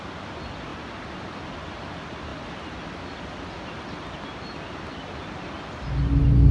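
Steady outdoor hiss with a few faint high chirps, then, near the end, a car's engine and road noise from inside the moving car cut in suddenly and much louder, a low steady hum.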